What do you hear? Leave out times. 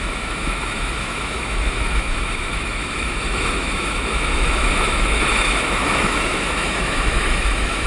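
Waves washing and breaking over shoreline rocks, with wind rumbling on the microphone.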